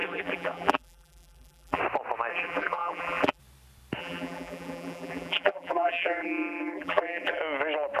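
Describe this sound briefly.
Voices over a light aircraft's VHF air-band radio and intercom.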